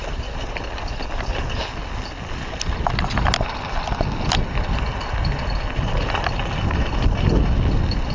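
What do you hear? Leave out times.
Riding a bicycle along a road.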